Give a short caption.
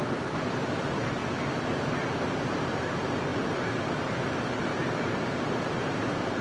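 Steady engine noise of running fire apparatus.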